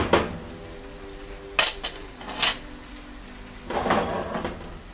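Wooden spoon knocking and scraping against a metal frying pan of tomato sauce. A few sharp clinks come at uneven intervals, with a longer clatter about four seconds in as the pan is handled on the gas hob's grate.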